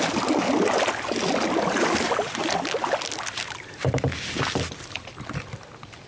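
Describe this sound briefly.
Moving river water rushing and splashing around a kayak being paddled through a rippled, fast stretch, with paddle strokes in the water.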